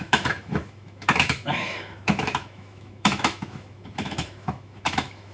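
Hand-held tin opener being turned around the rim of a tin near the end of the cut: a run of short, irregularly spaced clicks.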